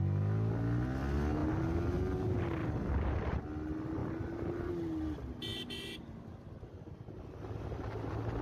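Yamaha sport motorcycle engine heard from the saddle with wind rushing past: it revs up, rising in pitch, drops with an upshift, holds a steady note, then eases off. A short high beep comes about five and a half seconds in.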